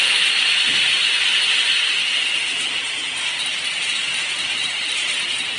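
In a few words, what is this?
machinery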